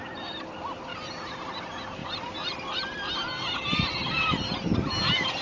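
A flock of gulls calling over one another in a dense chorus of short, arched squealing calls that grows busier about three and a half seconds in. A low rushing noise sits under the calls between about three and a half and four and a half seconds in.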